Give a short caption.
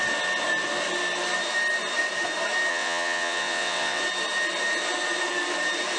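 KitchenAid 300-watt Ultra Power stand mixer running steadily with its fruit/vegetable strainer attachment, a loud motor drone with a high whine, while whole tomatoes are pushed through it and pressed into puree.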